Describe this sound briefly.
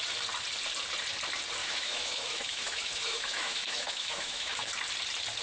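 Whole catfish deep-frying in a wok of hot oil.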